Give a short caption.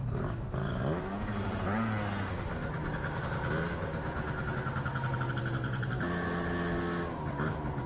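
Honda Dio scooter engine under way, its revs repeatedly rising and falling as it accelerates and eases off through the CVT. The rider afterwards says the CVT is slipping.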